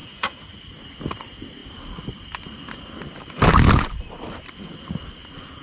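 Steady high-pitched chorus of insects, with a few faint clicks. About three and a half seconds in comes a loud, brief burst of handling noise as a freshly caught barramundi is gripped with a fish lip grip.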